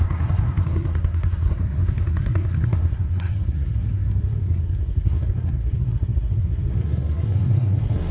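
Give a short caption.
Polaris RZR 1000 side-by-side's engine running steadily.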